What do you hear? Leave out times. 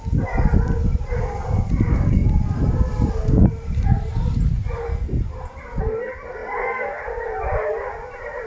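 A pack of hunting hounds baying in many overlapping voices, giving tongue on a wild boar trail.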